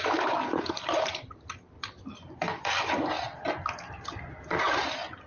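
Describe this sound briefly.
Rice and chicken in a pot of cooking water being stirred.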